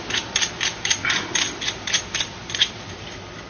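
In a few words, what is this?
coax connector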